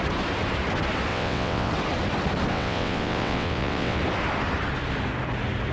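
Steady, loud rush of wind and churning water past a speedboat under way at speed, with the boat's engine hum coming up near the end.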